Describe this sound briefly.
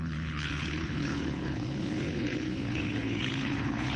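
Several motocross bikes' engines revving as they ride the dirt track.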